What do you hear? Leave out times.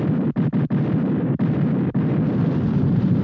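Film battle sound of cannon fire and a ship exploding.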